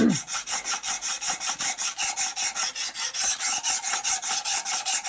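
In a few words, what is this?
metal deburring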